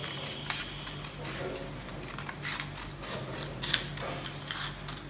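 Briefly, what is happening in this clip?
Scissors snipping through lined paper in a run of short, irregular cuts as strips are cut along the lines.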